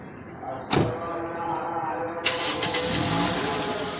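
A Toyota Corolla Altis's door shuts with a single thud about a second in. About a second and a half later the engine starts and keeps running.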